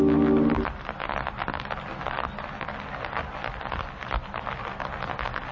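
The beat's sustained chord stops about a second in, leaving a soft crackle of scattered clicks over a light hiss that runs to the end of the track.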